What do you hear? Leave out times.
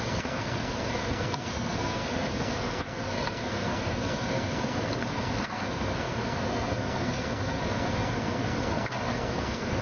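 Chicken livers and gizzards sizzling steadily in hot oil in a nonstick wok, with a few brief scrapes of the spatula as they are stirred.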